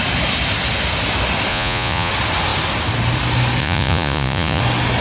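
A steady rushing noise, with a low steady hum joining about three seconds in.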